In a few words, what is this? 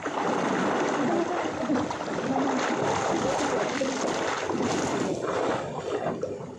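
swimming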